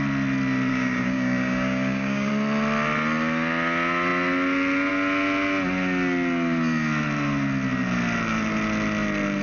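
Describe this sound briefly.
2012 Triumph Street Triple R's 675 cc inline-three engine heard from on board at track pace, its note sweeping down and back up again and again as the rider rolls off into corners and accelerates out, with sudden steps in pitch at gear changes.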